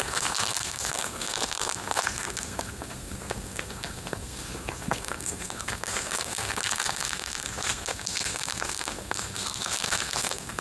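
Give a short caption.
A foil treat packet crinkling while a cat crunches treats taken from the fingers.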